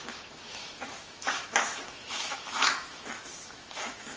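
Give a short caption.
Newborn Dogue de Bordeaux puppies suckling at their mother's teats.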